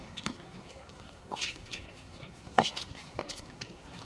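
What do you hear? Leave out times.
Tennis balls struck by rackets in a doubles rally on a hard court.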